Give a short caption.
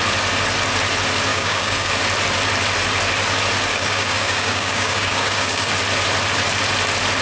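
Beef and onion in sauce sizzling in a frying pan, a steady hiss.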